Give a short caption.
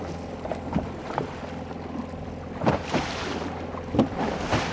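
Outboard motor running steadily at trolling speed, a constant low hum, with several gusts of wind buffeting the microphone.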